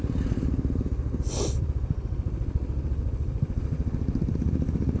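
Royal Enfield motorcycles riding by with their engines running in a steady, rapid pulse, and a brief hiss about one and a half seconds in.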